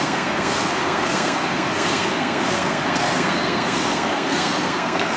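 Steady loud street traffic noise with a faint constant hum, and a high hiss that pulses about twice a second.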